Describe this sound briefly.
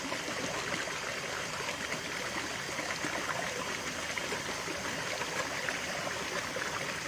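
Small rocky stream: water spilling over a low cascade between boulders into a shallow pool. It makes a steady, even rush of splashing and trickling with no pauses.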